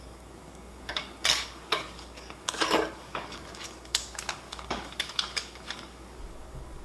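An irregular run of sharp clicks and light knocks: hard parts being handled by hand. It starts about a second in and stops about six seconds in.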